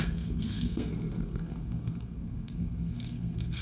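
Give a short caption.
Cardboard chocolate-bar box being handled and torn open by hand: scattered taps, scrapes and short tearing sounds over a low steady hum.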